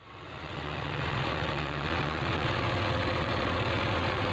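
Fiat Al-Ghazi tractor's diesel engine running steadily under load while trying to pull a sugarcane-laden trolley stuck in deep mud; the sound fades in over the first second.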